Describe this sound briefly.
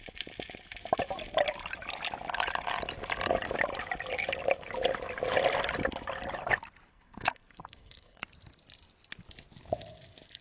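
Underwater sound through a camera housing: a steady hiss with scattered clicks and a few low thumps.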